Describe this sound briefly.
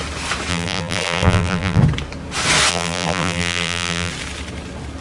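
Plastic grocery packaging and bags crinkling and rustling as items are handled, in several irregular bursts, with a couple of sharp knocks.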